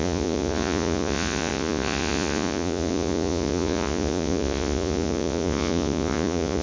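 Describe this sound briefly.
A pack of MotoGP racing motorcycles running together on the straight: a loud, continuous blend of many 1000 cc four-cylinder racing engines.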